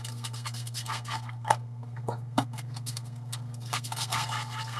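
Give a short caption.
Hands rolling and pressing soft yeast dough balls on an oiled countertop.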